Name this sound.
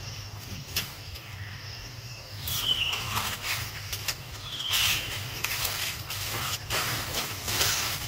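animal call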